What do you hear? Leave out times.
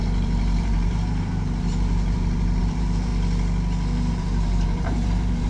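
Diesel engines of a JCB backhoe loader and a tractor running with a steady drone as the backhoe swings a bucket of soil over the trolley.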